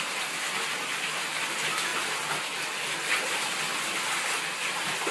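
Steady rush of water pouring from a bathtub faucet into a filling tub, with light splashing as a Labrador retriever paws and mouths at the water.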